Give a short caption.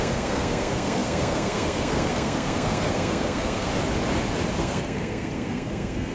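River water rushing through rapids along an earthen embankment, with wind buffeting the microphone.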